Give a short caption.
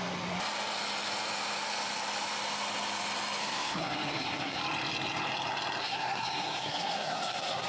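Antonov An-2 biplane's nine-cylinder radial engine and propeller running with a steady droning note as the plane lifts off and flies past.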